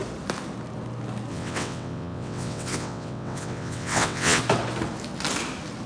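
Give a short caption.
Plastic wrapping crinkling and crackling in irregular bursts as plastic-wrapped bedding is handled, over a steady low hum.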